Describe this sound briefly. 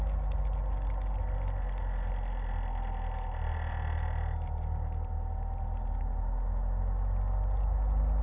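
Car driving on a wet road, heard from a camera mounted on its hood.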